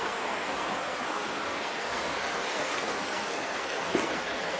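Mountain creek flowing: a steady, even rush of water.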